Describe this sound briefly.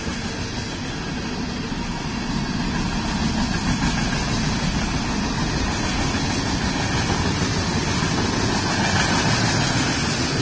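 Union Pacific freight train's tank cars rolling past, a continuous noise of steel wheels on rail that swells and eases.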